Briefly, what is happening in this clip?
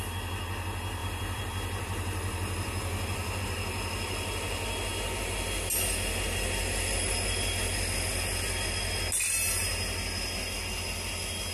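An EMD WDP-4D diesel-electric locomotive's 16-cylinder two-stroke engine passing close with a deep pulsing rumble.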